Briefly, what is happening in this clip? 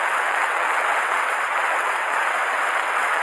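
Mountain headwater stream rushing over granite boulders and small cascades: a steady, unbroken water noise.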